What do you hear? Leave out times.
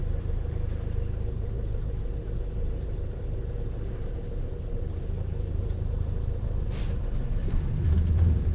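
Hyundai New Super Aerocity city bus engine running at idle, heard from inside the cabin as a steady low hum.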